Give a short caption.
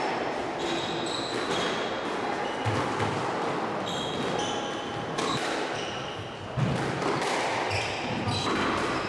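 Squash rally: the ball smacking off rackets and the court walls in irregular sharp hits, with short high squeaks of shoes on the wooden floor between them.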